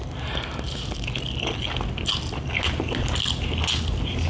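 Close-miked chewing and biting of food, with a run of short crisp crunches and clicks starting about halfway through.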